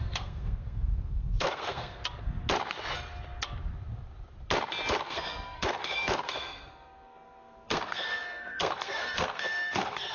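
A string of AR-15 rifle shots, each answered by the clang and ringing ding of a hit steel target plate. The shots come in quick groups with a short pause about seven seconds in.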